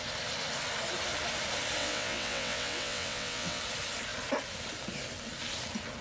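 Water poured into a hot metal wok of fried onions, capsicum and sauces, hissing and sizzling as it hits the hot pan and slowly dying down. A single sharp knock comes about halfway through.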